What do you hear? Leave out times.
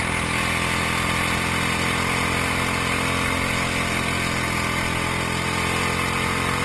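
Go-kart engine running hard at racing speed, its pitch climbing along the straights.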